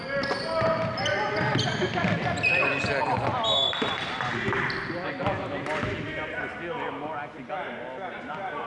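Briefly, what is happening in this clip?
Indoor basketball game: a ball bouncing on a hardwood gym floor, with scattered sharp thuds and brief high squeaks, under players' and spectators' voices.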